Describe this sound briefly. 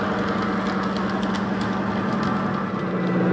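A model Class 23 'Baby Deltic' locomotive's DCC sound decoder playing a single Deltic diesel engine sound through a small EM2 speaker, running steadily while the loco hauls coaches.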